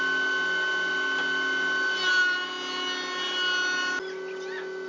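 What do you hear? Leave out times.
Spindle moulder with a power feeder cutting a profile along a wooden handrail blank: a steady machine whine with cutting noise that shifts as the wood passes the cutter.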